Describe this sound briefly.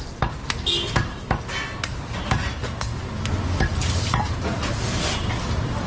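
Cleaver striking goat meat and bone on a wooden chopping block.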